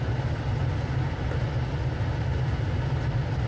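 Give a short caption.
Konnyaku simmering in a reducing glaze in a stainless steel saucepan on a gas hob: steady bubbling and sizzling over an even low rumble.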